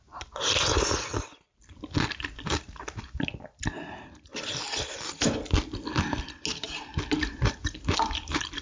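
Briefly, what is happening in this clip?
Close-miked eating: a person chewing and slurping spicy kalguksu noodles and broth, with crunchy bites and short smacking mouth sounds, in several separate bursts with brief pauses between.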